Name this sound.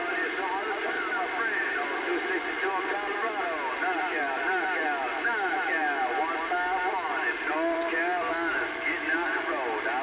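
CB radio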